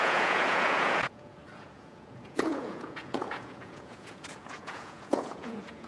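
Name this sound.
tennis rally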